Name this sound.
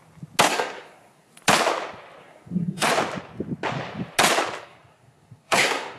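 pistol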